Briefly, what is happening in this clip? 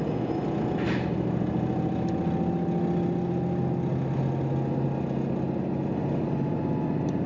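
Steady running noise inside a JR Hokkaido KiHa 281 series diesel express railcar: the diesel engine's drone and the rumble of the wheels on the rails, with engine tones that climb slowly in pitch several times.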